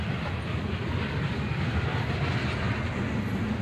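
Loaded coal hopper cars of a heavy freight train rolling past close by, steel wheels running on the rails with a steady, dense noise that swells slightly midway.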